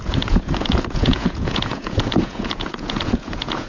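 Footsteps of a person walking outdoors: a run of irregular crunching steps and small knocks.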